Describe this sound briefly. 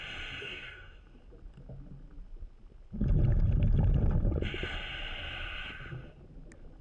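A scuba diver breathing through a regulator, heard underwater. Hissing draws alternate with rumbling bursts of exhaled bubbles, about five breaths in all.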